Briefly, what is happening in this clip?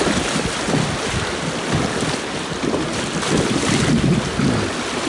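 River water rushing and splashing around a kayak as it runs through shallow rapids, with wind on the microphone.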